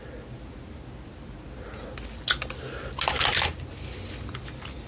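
A couple of light clicks, then a brief rattling clatter of small hard objects knocking together, as painting tools and the miniature on its handle are handled on the desk.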